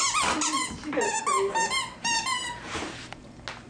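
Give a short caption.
A dog chewing a pink plush squeaky toy, setting off rapid runs of high squeaks in two bouts.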